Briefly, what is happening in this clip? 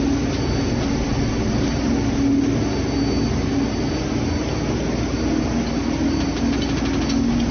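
Steady drone of running engine-room machinery.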